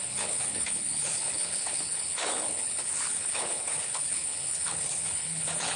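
A steady, high-pitched chorus of crickets at night, with scattered ticks and rustles over it and one sharper knock about two seconds in.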